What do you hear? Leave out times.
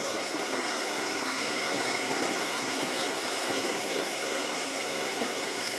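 A car driving along a highway, heard from a dashcam inside the cabin: steady engine and tyre noise with a whine.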